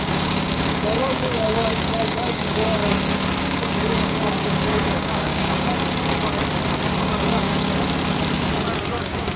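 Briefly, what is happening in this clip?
Small hand-built model internal-combustion engine running steadily on methanol fuel.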